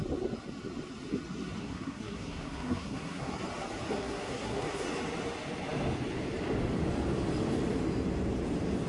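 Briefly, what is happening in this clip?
Diesel passenger train running into a station past the platform: a steady rumble of wheels on rail with clickety-clack.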